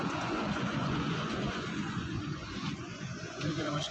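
Roadside traffic noise: vehicles going by on the road, a steady rush with low rumble.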